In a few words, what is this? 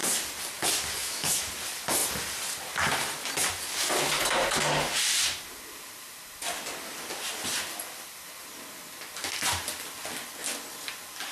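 footsteps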